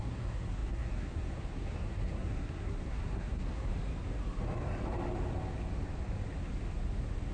Aarau, Kirchplatz, Organ, Schweiz - Rehearsal with Organ
Inside of the church of Aarau there is a rehearsal with the organ.